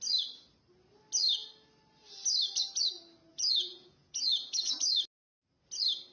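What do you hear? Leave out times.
Fledgling white-eyes (kecial kuning) giving begging calls to their parents.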